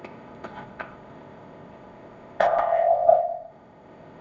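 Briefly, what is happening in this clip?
Kitchenware clatter.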